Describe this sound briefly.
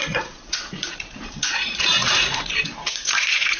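Steel spoon clinking against steel plates and a steel pot as pani puri shells are handled and dipped into the spiced water, with pani dripping back into the pot.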